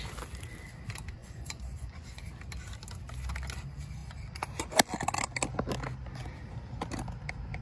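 Scattered clicks and rattles of a small black-handled hand tool being handled, the loudest a sharp click about five seconds in, over a steady low rumble.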